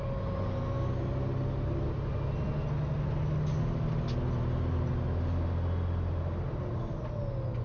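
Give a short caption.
Diesel engine of a Peterbilt semi truck heard from inside the cab, pulling hard as the truck accelerates through the gears.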